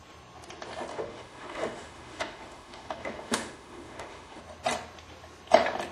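Small clicks, ticks and rustles of hands pulling a timer motor's power wires apart inside a water-softener control valve's housing, with a few sharper clicks near the middle and near the end.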